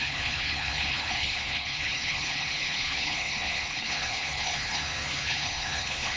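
Pandan Taiwan band sawmill running steadily, its blade cutting a plank of sengon wood: a constant hiss over a low motor hum.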